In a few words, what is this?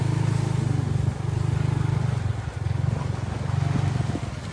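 engine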